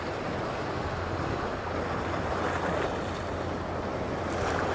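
Steady wind rushing over the microphone, with choppy sea water washing against the boat.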